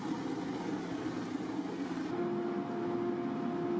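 Loud, steady machinery noise that starts abruptly, with a steady hum joining about two seconds in.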